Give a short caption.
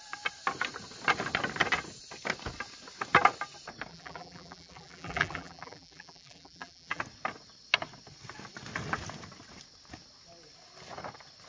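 Dry bamboo poles clattering and knocking against one another as they are pulled from a pile and stacked, in irregular bursts of hollow wooden knocks.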